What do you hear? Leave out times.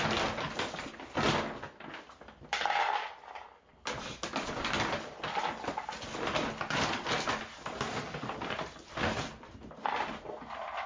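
Large plastic bag of Royal Canin dry dog food crinkling and rustling as a hand scoops out handfuls of kibble, with the kibble rattling, in irregular loud bursts and a few short pauses.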